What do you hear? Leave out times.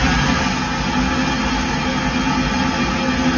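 Cruise ship vacuum toilet flushing: a loud, steady rushing suction with a low hum underneath, starting abruptly.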